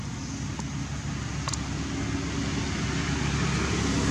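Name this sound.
vehicle engine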